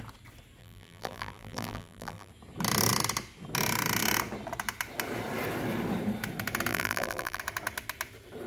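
Plastic toy excavator truck handled and rolled on a plastic tabletop: light plastic clicks, two loud scraping rushes about two and a half to four and a half seconds in, then a fast, steady run of clicks that grows louder near the end.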